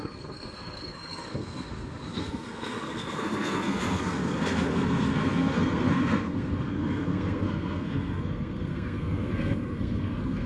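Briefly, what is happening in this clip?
Twin-engine business jet taking off and climbing out.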